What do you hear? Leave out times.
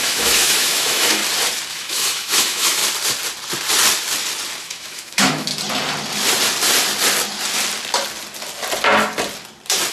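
Plastic packaging bags rustling and crinkling as metal air-fryer trays and racks are pulled out of them, with a few sharp knocks of metal trays.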